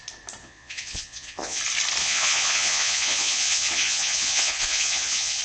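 Mustard seeds and urad dal crackling with dried red chillies in hot sesame oil in a kadai, with scattered pops. About one and a half seconds in, shallots and garlic drop into the oil and a loud, steady sizzle starts.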